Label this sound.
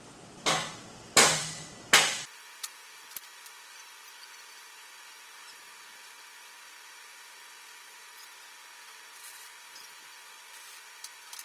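hammer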